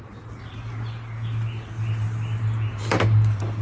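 Soft rustling of a cloth helmet bag being handled, growing toward the end, with one sharp click about three seconds in. Under it run a steady low hum and faint, repeated bird chirps in the first half.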